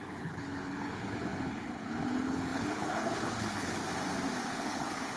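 Lada Niva 4x4's engine running under load off-road, its pitch rising and falling as it revs. A rushing noise builds from about two and a half seconds in.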